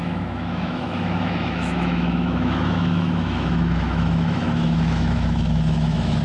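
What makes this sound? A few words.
aircraft engine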